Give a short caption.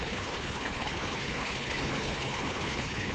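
Squirrel rescue helicopter's turbine engine and main rotor running at high power as it lifts off and hovers low: a loud, steady turbine whine over a dense low beat from the rotor.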